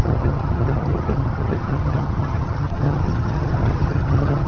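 Busy market street noise: a steady din with a low rumble that grows louder about three seconds in.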